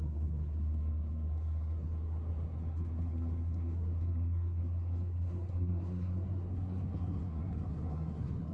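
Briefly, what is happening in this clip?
Alexander Dennis Enviro400 Trident double-decker bus on the move, heard inside its cabin: a steady low engine and drivetrain rumble, with tones that drift up and down in pitch as the bus speeds up and slows.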